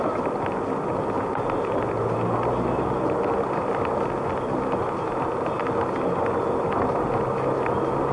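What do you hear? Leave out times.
Car driving on a wet road, heard from inside the cabin: steady tyre and road noise, with the engine rising and falling in pitch a couple of times.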